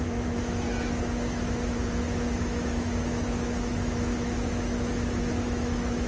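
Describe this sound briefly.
Steady drone inside the cabin of a moving air-conditioned coach: engine, tyres on the road and the air-conditioning together, with a constant hum throughout.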